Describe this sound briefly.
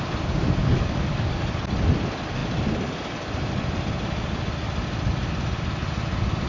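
Heavy vehicle engine running at a steady idle, a low continuous rumble with some unsteady swells.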